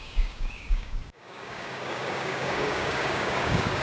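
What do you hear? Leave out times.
Songbirds chirping and whistling.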